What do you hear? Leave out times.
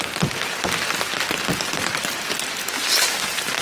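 Hard rain falling steadily, individual drops landing as many irregular sharp ticks over the hiss.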